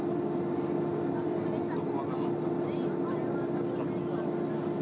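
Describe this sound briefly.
Airliner cabin noise while taxiing: a steady engine and air-system drone with a constant low hum that does not rise or fall.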